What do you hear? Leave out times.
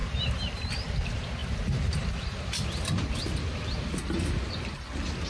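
Footsteps on a wet metal footbridge with steel mesh grating: irregular low thuds and knocks with a few sharper clicks.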